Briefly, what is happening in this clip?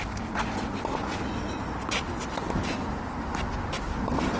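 Outdoor ambience on a tennis court: a steady low rumble with scattered light knocks and clicks spread through it.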